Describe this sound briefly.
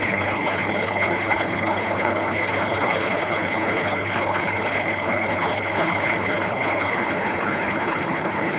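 Milling machine running with a centre drill in the chuck, spotting the mark for a small hole in a steel part: a steady low motor hum with a thin high whine above it, starting suddenly and running on unchanged.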